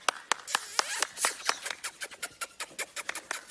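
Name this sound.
clapping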